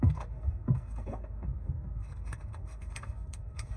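Rustling and small clicks of a torn plastic packet and a disposable glove being handled, with two short thumps in the first second, over a steady low rumble inside the car.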